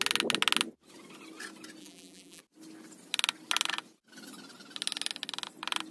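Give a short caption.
Brick-laying sounds: the wooden handle of a hammer tapping bricks down into wet cement mortar, and a steel trowel scraping mortar, in short bursts with abrupt breaks between them.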